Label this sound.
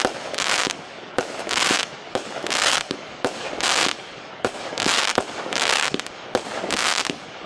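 firework cake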